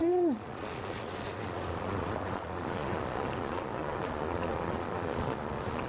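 Steady sizzling from stir-fried webfoot octopus and pork belly in a hot grill pan, still sizzling on residual heat with the burner off. About half a second in, a short hummed 'mm' rises and falls in pitch.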